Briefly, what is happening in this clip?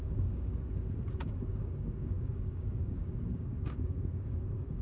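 A car driving at steady speed: continuous low rumble of tyres, road and engine, with scattered faint clicks.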